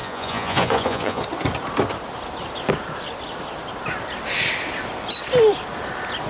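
Boots walking off over dirt, with a light metallic jingling and a single sharp click. Near the end comes a Doberman's short falling whine, the loudest sound.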